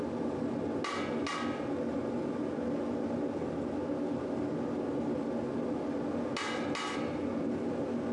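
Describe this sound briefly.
Forced-air propane burner of a small casting furnace running steadily, its blower driving the flame.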